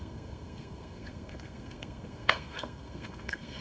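A page of a picture book being turned: one short, sharp paper sound a little after halfway, followed by a few faint ticks, against near silence.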